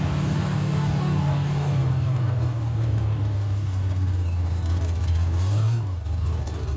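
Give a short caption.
Dirt-track race car's engine heard from inside the cockpit, running at low speed.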